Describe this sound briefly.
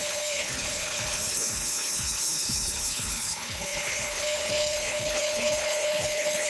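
A high-speed power tool grinding and cutting: a steady motor whine under a rasping hiss.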